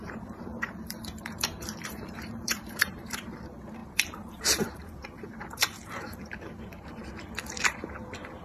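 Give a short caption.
Close-up wet mouth sounds of eating wide, flat cold noodles (liangpi) in chili oil.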